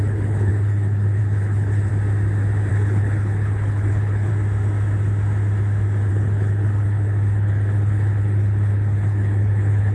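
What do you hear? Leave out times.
Steady low drone of a turboprop airliner's propeller and engine, heard inside the cabin: a deep, unchanging hum over a constant rush of air.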